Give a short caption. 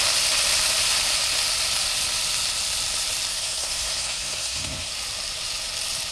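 Greens going into a hot pot over a wood fire, frying with a loud sizzle.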